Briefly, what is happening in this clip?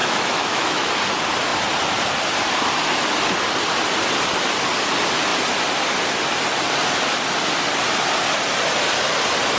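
Water cascading down a stepped rock waterfall into a pond, a steady rushing that does not let up.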